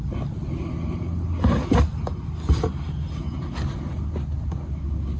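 Hands pulling a rubber fuel hose off an ATV carburetor's fitting: small handling clicks and knocks, the loudest three about one and a half to two and a half seconds in, over a steady low rumble.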